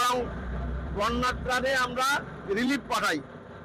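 A man talking in Bengali close to a handheld microphone. A steady low rumble sits under his voice for about two seconds in the first half.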